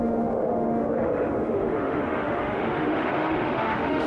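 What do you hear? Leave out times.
Barrel bombs exploding on impact.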